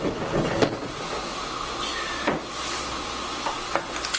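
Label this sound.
spray bottle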